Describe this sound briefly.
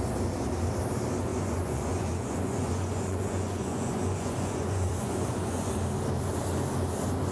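Iwata LPH-80 spray gun hissing steadily as it lays a medium coat of water-based metallic white at about 16 psi.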